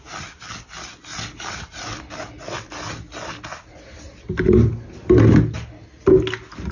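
Brush scrubbing diluted sealant primer onto a rough stone bench surface in quick strokes, about three a second. About halfway through, three louder bumps break in before the brushing picks up again near the end.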